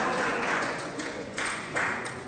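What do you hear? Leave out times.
Spectators cheering and clapping after a rally, dying away.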